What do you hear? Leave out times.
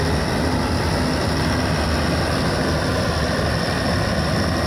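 RoGator 1254 self-propelled sprayer's diesel engine idling steadily.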